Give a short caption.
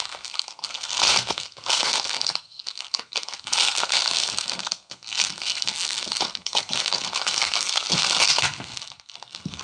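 Wrapping of a small mail-order parcel being torn open and crumpled by hand.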